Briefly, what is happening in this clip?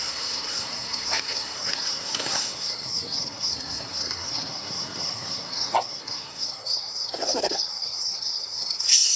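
Crickets chirping steadily in a high, evenly pulsed trill.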